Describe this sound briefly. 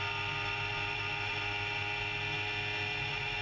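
Barqueta Outeda MK1 hillclimb race car's engine at high revs under hard acceleration.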